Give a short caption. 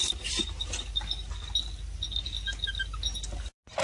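Light scuffling and scattered taps with small metallic clinks as two baby macaques wrestle on a concrete floor.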